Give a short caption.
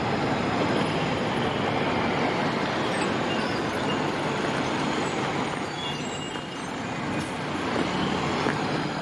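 City street traffic: low-floor electric trams running on the street tracks, with cars passing.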